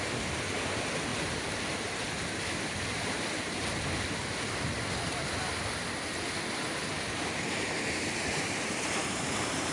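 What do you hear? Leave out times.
Steady rush of water pouring over a small concrete weir in a canal.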